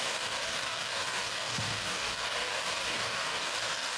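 Steady hiss of chopped turnips, onion and tomato sizzling in oil in a pressure cooker, with one faint click a little under two seconds in.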